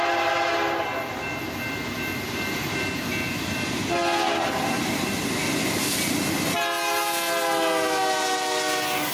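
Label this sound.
train horn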